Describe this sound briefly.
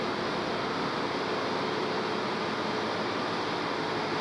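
Loud, steady machinery din of a ship's engine room on a bulk carrier: a dense, unbroken wash of running machinery with no distinct beats.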